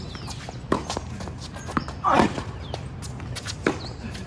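Tennis rally on a hard court: sharp pops of a racket striking the ball and the ball bouncing, about one a second, the loudest about two and a half seconds in.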